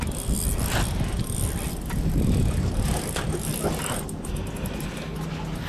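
Spinning reel's drag clicking as a hooked king salmon pulls line off it.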